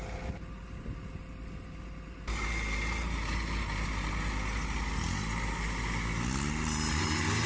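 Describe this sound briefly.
Heavy diesel engines of a backhoe loader and a tractor running under load as the loader works to free the mud-stuck tractor.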